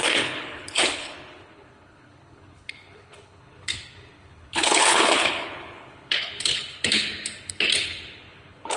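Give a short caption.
Marbles and small balls clattering and rolling down wooden marble-run tracks, in repeated bursts of rattling clicks with quieter gaps between.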